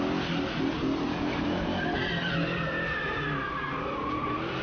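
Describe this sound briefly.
Cammed New Edge Mustang GT's 4.6 L V8, with stage 2 Comp Cams and a Magnaflow Outlaw exhaust, running hard under load while its rear tyres spin and squeal in a smoky burnout.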